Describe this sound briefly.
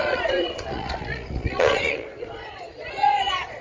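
Children's voices shouting and chattering at a youth baseball game, with a few sharp pops.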